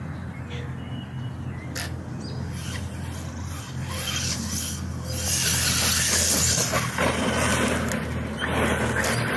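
Electric RC monster truck with a brushless motor, running on a 2S battery, driving at a distance across grass. It grows louder from about the middle on as it comes nearer and onto the gravel path, over a steady low hum.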